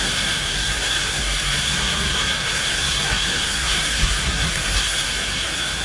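Strong, gusty wind and steady rain of an approaching hurricane, with the wind buffeting the microphone as a low rumble. There is a single light tap a little past the middle.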